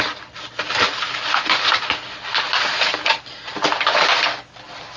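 Crumpled white packing paper rustling and crackling as it is unwrapped from a bottle, in irregular sharp crinkles.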